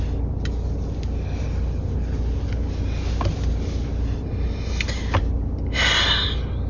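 A breathy exhale about five and a half seconds in, over a steady low rumble with a few light clicks.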